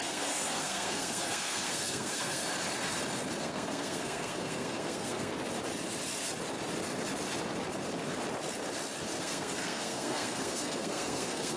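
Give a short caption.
Steady, loud engine noise of a Pilatus PC-12 single-engine turboprop taxiing close by.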